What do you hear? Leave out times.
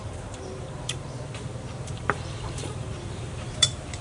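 Metal spoon clinking against a glass soup bowl: several scattered light clinks.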